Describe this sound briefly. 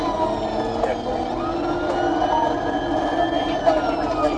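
Police car siren wailing through a pursuit.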